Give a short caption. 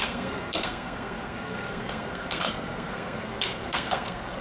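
Computer keyboard being typed on: irregular key clicks at an uneven pace.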